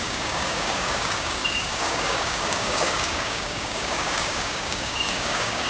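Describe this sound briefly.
Steady rain falling, heard as an even hiss, with a few short, high bird chirps.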